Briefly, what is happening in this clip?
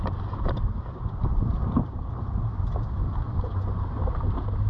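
A small boat's engine running steadily at low speed, with wind on the microphone and water rushing along the hull.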